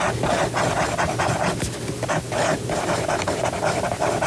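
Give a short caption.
Pelikan M600 fountain pen's 14-karat gold medium nib writing on paper: faint scratching in short stretches, one word or stroke group at a time, with brief pauses between.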